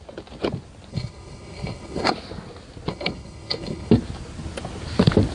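Glide 'n Go XR power lift seat being folded down for stowing: a handful of separate clicks and knocks from its parts, the loudest about two seconds in and a quick pair near the end.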